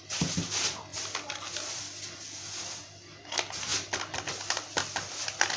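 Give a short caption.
Plastic sachet of powdered milk crinkling and crackling as it is handled, torn open and squeezed out over a bowl, with a couple of short pauses.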